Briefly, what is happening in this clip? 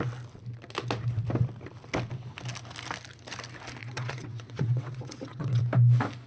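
Plastic wrapping and wrapped trading-card packs crinkling and rustling as a sealed card box is opened and its packs handled and set down on the table, in irregular rustles with occasional tearing.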